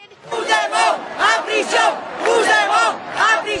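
A crowd of demonstrators shouting together, their voices rising and falling in a regular rhythm about twice a second like a chanted slogan. It starts about half a second in.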